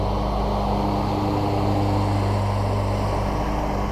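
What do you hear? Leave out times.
Scag Cheetah zero-turn riding mower running steadily while cutting grass, its engine note getting slowly louder and fainter as the mower circles the lawn.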